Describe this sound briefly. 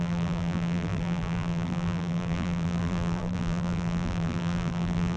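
Honda CB300F's single-cylinder engine running at a steady cruise, one constant low note with no change in pitch, under a steady rush of wind noise on the microphone.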